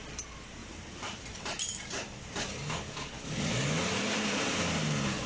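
A few light clicks, then a motor vehicle's engine gets louder about three seconds in, its note rising and then falling over about two seconds.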